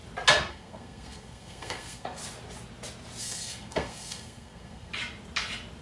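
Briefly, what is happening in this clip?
Handling noises around a pool table.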